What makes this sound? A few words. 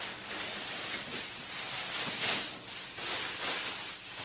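plastic bag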